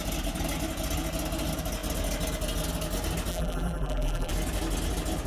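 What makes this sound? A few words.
car engine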